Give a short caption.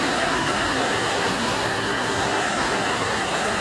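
Water pouring over a low river dam weir and churning below it.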